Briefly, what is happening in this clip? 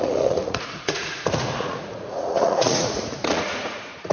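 Skateboard wheels rolling over wooden ramps and a smooth floor, broken by repeated sharp clacks of the tail popping and the board landing.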